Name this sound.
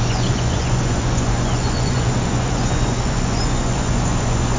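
insects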